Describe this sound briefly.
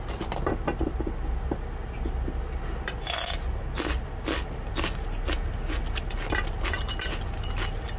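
Close-up crunching and chewing of a raw cucumber chili pepper, with sharp clicks and clinks of a metal spoon and chopsticks against a ceramic bowl scattered throughout.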